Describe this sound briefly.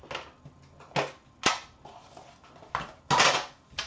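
Unboxing noise from an Upper Deck The Cup hockey card box: crinkling cellophane wrap, cardboard and a black metal tin being handled and opened. Irregular sharp clicks and knocks run through it, against a steady rustle.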